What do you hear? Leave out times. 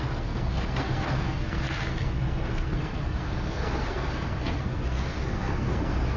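Wind rumbling on the microphone over small waves lapping in shallow water, with a few faint splashes.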